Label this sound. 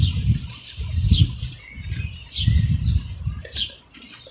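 bird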